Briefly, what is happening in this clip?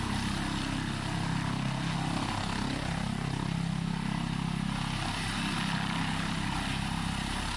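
Airbus ACH145 five-bladed helicopter hovering low, its main rotor, fenestron tail rotor and twin turbines running steadily with a thin high whine.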